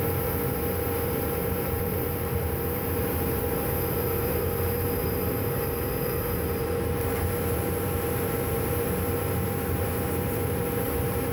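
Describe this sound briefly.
Drilling-rig floor machinery running steadily while 5 1/2-inch casing is run with a top-drive casing running tool.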